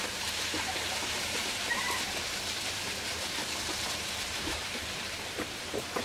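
Diced potato and aubergine sizzling in hot oil in a frying pan as a spatula turns them over: a steady hiss, with a few light spatula scrapes and clicks near the end.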